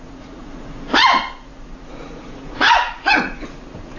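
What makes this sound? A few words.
dog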